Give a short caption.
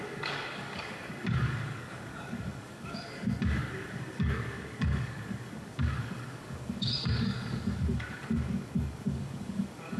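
Basketball game play: a ball bouncing on the court in repeated, irregular thuds, with short high sneaker squeaks on the floor now and then and players' voices calling out.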